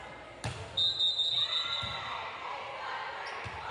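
A volleyball thuds once, sharply. About a third of a second later a referee's whistle sounds once, a short, shrill, steady blast, over voices echoing in a gymnasium.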